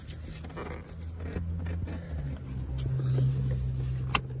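Plastic engine airbox being pulled and worked loose by hand, with scraping and a sharp click near the end. Under it runs a steady low hum that steps up in pitch about halfway through.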